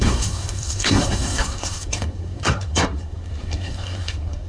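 Firewood being loaded into a small stainless steel wood stove: a few sharp knocks and clunks of the log against the firebox and door, the loudest about a second in and two more near three seconds, over a steady low hum.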